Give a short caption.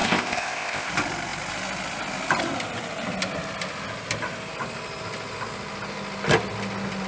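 Wheeled hydraulic excavator's diesel engine running steadily and rising in pitch at times as the bucket digs and swings, with a few sharp clunks from the bucket and boom.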